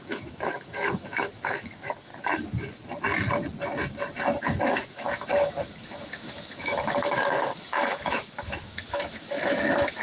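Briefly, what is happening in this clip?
Maremma sheepdog puppies eating from plastic bowls, with a dense, irregular clicking and clattering of food and bowls.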